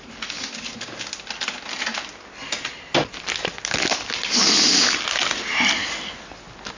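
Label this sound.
crisp bag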